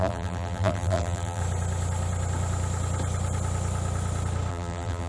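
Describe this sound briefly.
Yanmar ViO30 mini excavator's three-cylinder 3TNE82A diesel running steadily, its note stepping up and down as the hydraulics take load while the boom and bucket move.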